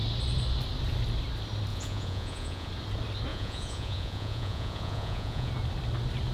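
Rural outdoor ambience: a steady high-pitched insect drone with a few short bird chirps, over a low steady hum.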